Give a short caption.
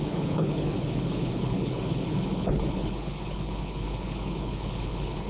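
Pickup truck engine idling steadily, with a few sharp knocks and short thuds over it.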